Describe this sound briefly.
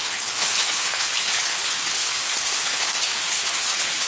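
Steady rain falling, an even hiss with a few louder single drop hits.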